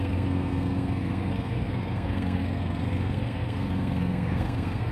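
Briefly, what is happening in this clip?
A steady low motor drone, with several pitched tones that waver slightly in pitch.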